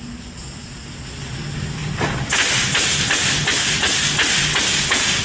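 Pneumatic nail guns on an automated fence-nailing bridge firing one after another, about three sharp shots a second, starting a little under two and a half seconds in. The nails go in at programmed positions as the gantry travels over the boards. A low steady hum sits under the shots.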